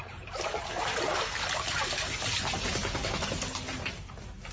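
Water splashing and sloshing in a plastic tub as a wet dog climbs out, with irregular splashes and drips. The sound fades out about four seconds in.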